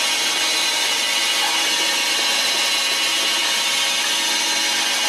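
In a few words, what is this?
lathe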